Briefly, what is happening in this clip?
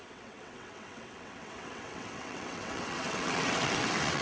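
Steam locomotive 498.104 'Albatros' standing, hissing steam with a fast, uneven pulsing.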